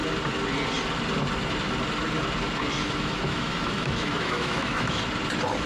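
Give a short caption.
Scattered small clicks and taps of a screwdriver and screws working at a car's door panel trim, about half a dozen.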